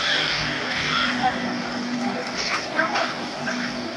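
Onlookers' voices over a steady low engine hum, with a few short clicks about three seconds in.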